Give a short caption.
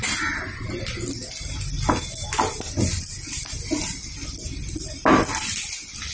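A spatula scraping and knocking against a frying pan in short, irregular strokes as a thick mashed-potato filling is stirred.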